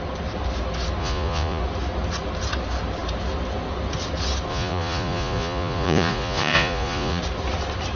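Stack of US one-dollar bills being handled on a table: faint paper rustling and light flicks as the notes are fanned out and gathered. Two sharp knocks a little past halfway are the loudest sounds.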